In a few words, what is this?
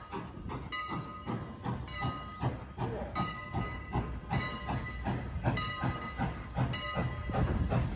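locomotive bell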